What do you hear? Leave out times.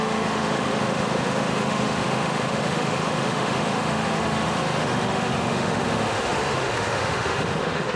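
Briggs & Stratton 26 HP twin-cylinder lawn tractor engine running steadily at full throttle.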